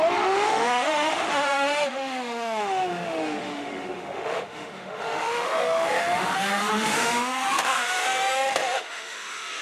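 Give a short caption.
Sports-prototype race car engine revving hard, its pitch rising through the gears with sharp drops at each shift and on braking, over and over.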